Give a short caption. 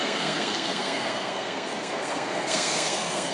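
Class 450 Desiro electric multiple unit running along the platform close by, its carriages rumbling past.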